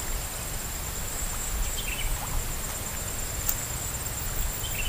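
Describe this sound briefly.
Steady high-pitched insect drone.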